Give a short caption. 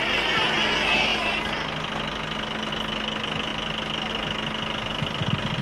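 Open parade jeep's engine running at low speed, a steady low hum under outdoor ambience.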